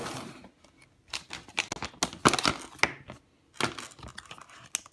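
Paperboard product box being handled and opened by hand: a short rustling slide at the start, then irregular scrapes, taps and clicks of cardboard flaps and packaging.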